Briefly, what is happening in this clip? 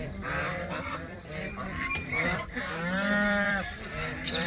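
Canada geese honking over and over, many short calls that rise and fall in pitch, over a steady low hum.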